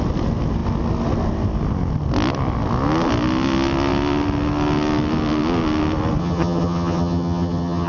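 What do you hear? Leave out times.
Suzuki 450 four-stroke single-cylinder dirt bike engine revving up and down as the throttle is worked lap after lap, heard from a helmet-mounted camera with wind rush.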